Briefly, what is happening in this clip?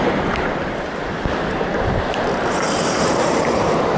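Sea waves breaking and washing over a rounded-pebble shore.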